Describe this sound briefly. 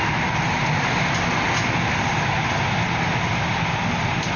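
Tyne and Wear Metro train running along the line, heard from inside the carriage: a steady noise of wheels on rails and running gear.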